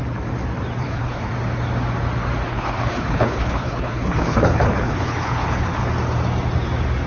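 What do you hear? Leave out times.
Street traffic: a steady low engine hum over a wash of road noise.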